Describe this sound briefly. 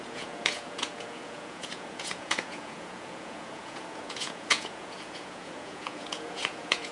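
Stiff board-game cards being shuffled and handled: a dozen or so short, sharp snaps and flicks at irregular intervals.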